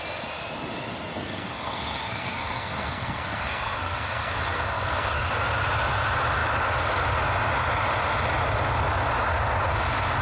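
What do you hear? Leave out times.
Airbus A319's twin IAE V2500 turbofan engines spooling up to takeoff thrust.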